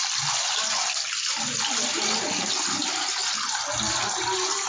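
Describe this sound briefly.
Tap water running steadily and splashing onto a whole milkfish and into a bowl beneath, while hands rub and rinse the fish under the stream.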